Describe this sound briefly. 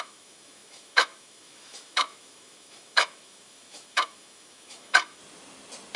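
Quartz twin-bell alarm clock ticking.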